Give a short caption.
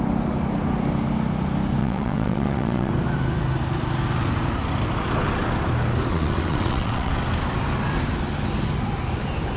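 Road traffic: cars and motorcycles passing one after another over a steady low engine rumble.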